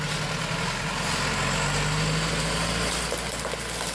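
Heavy diesel truck's engine running steadily at low revs as the truck rolls slowly, with a few light clicks near the end.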